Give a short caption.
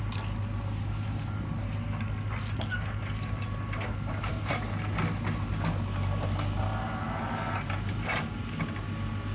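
JCB 3DX backhoe loader's diesel engine running steadily under load while it digs, with a few short knocks scattered through.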